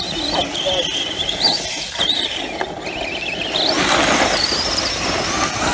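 HPI 4000kv brushless motor of an Arrma Senton 4x4 RC truck driving, with a high-pitched whine that rises and falls with the throttle. The whine climbs higher about four seconds in, together with a broad rush of noise.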